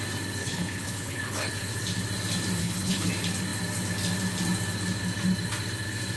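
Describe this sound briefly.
Water running steadily from a tap, echoing in a small tiled bathroom, over a constant low hum.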